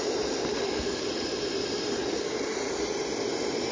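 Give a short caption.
Small gas torch flame burning with a steady hiss while it heats a seized brake drum on its axle shaft so the puller can break it free.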